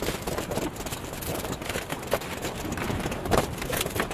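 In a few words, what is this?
tile scraping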